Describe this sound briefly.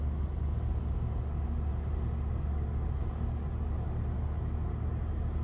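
A car driving at steady speed on a country road, heard from inside the cabin: an even, low rumble of engine and tyre noise.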